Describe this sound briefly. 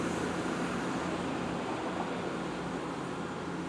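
Class 158 diesel multiple unit's underfloor diesel engines working as it pulls away from the platform.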